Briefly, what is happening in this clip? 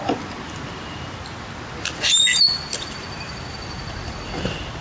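Spring songbirds singing.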